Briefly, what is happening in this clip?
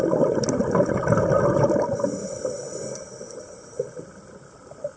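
Scuba diver breathing through a regulator underwater.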